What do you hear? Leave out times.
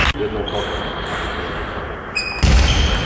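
Table tennis rally: the celluloid or plastic ball clicking sharply off bats and table, with shoe squeaks on the hall floor.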